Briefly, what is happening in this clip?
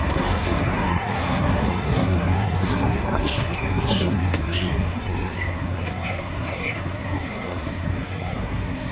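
A small wild songbird singing faintly.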